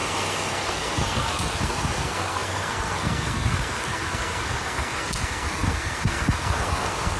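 Steady faint outdoor background hiss, with the phone microphone being handled among branches: light rustling, a sharp click about halfway through, and a few low bumps after it.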